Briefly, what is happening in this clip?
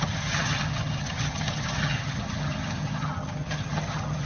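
Kubota SVL compact track loader with a forestry mulcher head running under load, its diesel engine and mulcher drum working through brush and small trees. Its reversing alarm sounds in runs of short, evenly spaced beeps several times as it backs up.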